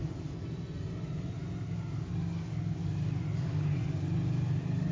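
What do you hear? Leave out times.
A steady low rumble, with the soft scraping of a silicone spatula stirring besan paste roasting in ghee in a nonstick pan.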